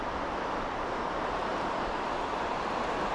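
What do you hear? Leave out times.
Steady wash of distant surf breaking on a flat sandy beach, an even rushing noise with no clear individual waves.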